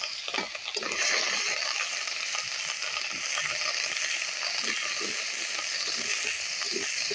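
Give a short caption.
Onion, ginger, cumin and garlic pastes sizzling as they fry in hot oil in a metal karai, stirred and scraped with a metal spatula.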